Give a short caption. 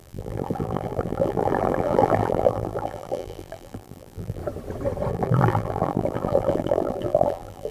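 Scuba diver breathing underwater through a regulator.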